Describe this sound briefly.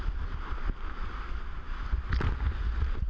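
Whitewater rapids rushing around a kayak, heard close up from the boat, with sharp knocks and splashes from paddle strokes.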